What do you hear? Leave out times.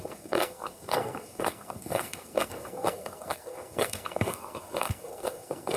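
Close-miked mouth sounds of eating.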